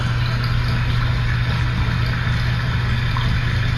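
Steady rain noise, a constant even hiss, over a continuous low hum.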